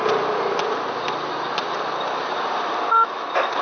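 Steady street traffic noise, with a short high beep about three seconds in.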